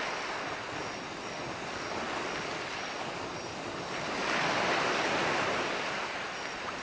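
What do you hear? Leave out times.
Waves washing onto a shore.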